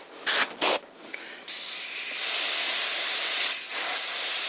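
Double-action airbrush spraying black paint: a few short spurts of air hiss, then a steady continuous spray hiss from about one and a half seconds in.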